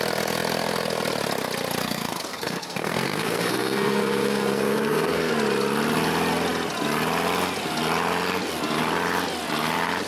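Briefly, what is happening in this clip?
Vintage trials car's engine labouring and revving as the car climbs a muddy slope.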